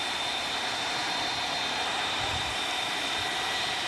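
Handheld pressure washer with a foam-bottle attachment running and spraying: a steady rush of spray with a constant high whine from the motor and pump.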